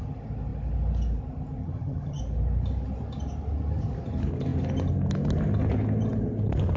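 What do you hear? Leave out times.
Mercedes-Benz Citaro city bus's diesel engine and drivetrain heard from inside the cabin as the bus pulls away from a stop.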